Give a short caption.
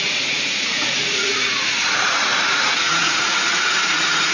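Steady hissing rush of dental aerosol suction running during treatment in a dental surgery, about 70 dB on a sound-level meter.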